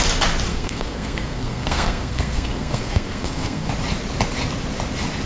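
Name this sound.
trading cards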